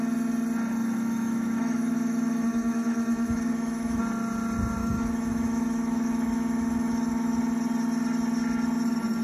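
Triton Plus key cutting machine's spindle motor running as its small end-mill cutter mills a hard genuine Hyundai factory key blade at slowed cutting speed. A steady whine that wavers about two and a half to four and a half seconds in.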